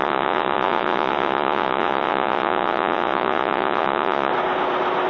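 The 1951 McLaren four-cylinder diesel engine of a 55 kW Brush generator set running steadily, a fast, even chugging with a steady tone held above it.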